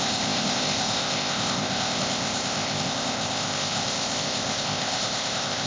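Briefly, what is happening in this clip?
John Deere combine harvester running while harvesting rice: a steady machine drone of engine and threshing gear, with several held hum tones over a dense noise.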